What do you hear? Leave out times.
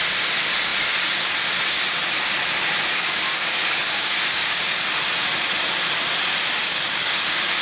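Norfolk & Western 611, a class J 4-8-4 steam locomotive, hissing steam steadily and loudly.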